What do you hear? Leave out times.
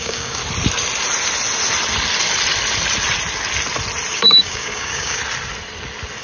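A few sharp knocks and clicks.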